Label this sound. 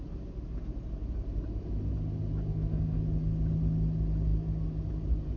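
car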